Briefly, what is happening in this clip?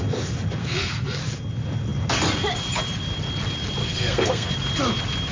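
Crackling of a burning building over a steady low rumble.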